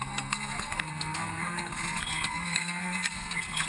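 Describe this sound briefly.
Peugeot 306 Group A rally car's engine at racing pace, heard from inside the cabin, its revs held high for long stretches with brief dips at gear changes.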